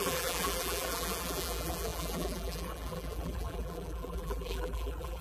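Beef broth pouring in a stream from a pot into a hot stainless steel stockpot of sautéed beef, a steady splashing hiss that fades gradually as the stream thins toward the end.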